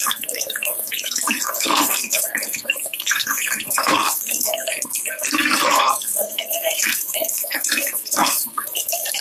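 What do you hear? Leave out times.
Kitchen tap running steadily into a stainless steel sink, the stream splashing and dripping irregularly off hands as something is rinsed under it.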